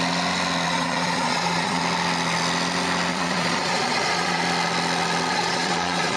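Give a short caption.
John Deere 8400 tractor's six-cylinder diesel engine running steadily under heavy load, dragging a seven-shank Alpego Cracker ripper deep through compacted soil; the engine is straining against the draft.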